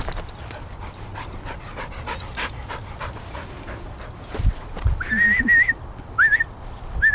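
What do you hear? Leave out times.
Sealyham terrier whining.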